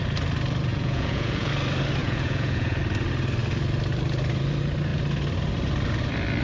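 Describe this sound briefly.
Dirt bike engine running under way on a trail, its pitch shifting up and down with the throttle.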